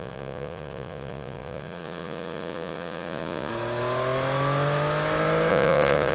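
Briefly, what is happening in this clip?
Yamaha Tracer 900's inline-three engine through a Scorpion aftermarket exhaust, heard while riding: it runs at fairly steady revs with small rises and falls.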